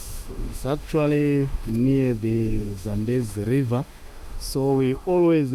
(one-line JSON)
{"title": "Sebungwe Primary School, Binga, Zimbabwe - People in this area depend on fish...", "date": "2016-05-24 10:40:00", "description": "Mr Munenge, the headmaster of Sebungwe River Mouth Primary School describes the area of Simatelele Ward where the school is located and some of the local characteristics and challenges.", "latitude": "-17.75", "longitude": "27.23", "altitude": "502", "timezone": "Africa/Harare"}